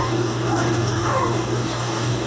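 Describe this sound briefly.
Miniature pinscher puppies crying.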